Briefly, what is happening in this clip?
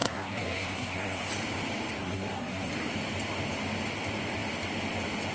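Steady low background hum.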